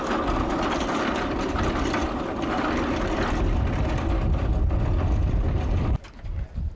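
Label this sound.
cart wheels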